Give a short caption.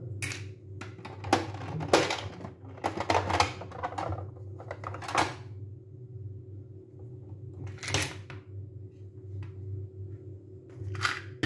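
Hard plastic clicks and clatters from a toy vending machine: coins going into the slot and small toy drink cans dropping into its tray, at irregular intervals over a steady low hum.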